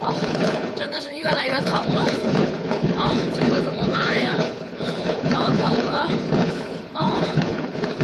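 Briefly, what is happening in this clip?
A woman's wordless moaning and whimpering in pain from a sprained foot, in wavering, gliding cries that come and go over a continuous background din.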